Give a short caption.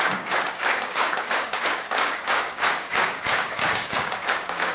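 Audience applauding an award presentation in a hall.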